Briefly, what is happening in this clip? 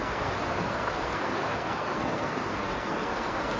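Steady rush of the Little Juniata River's current, a wide trout stream running fast and choppy.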